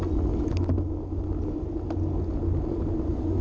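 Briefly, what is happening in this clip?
Steady rumble of wind on the microphone and road-bike tyres rolling at racing speed on the track surface, with a few sharp clicks.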